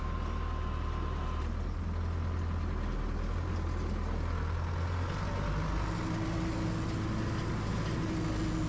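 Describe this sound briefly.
Heavy diesel engine of farm harvest machinery running steadily.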